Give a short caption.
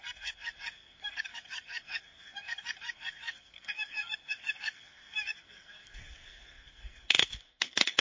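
Flock of geese calling.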